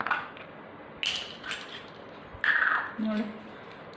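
Metal parts of a stainless steel chakli press, its small steel shaping discs among them, clicking and clinking together as they are handled. There are a few separate sharp clinks, and the one near the end rings briefly.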